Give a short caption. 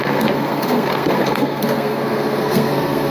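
Heavy wrecker's engine running steadily.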